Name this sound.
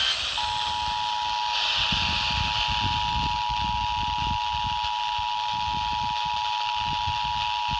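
alert tone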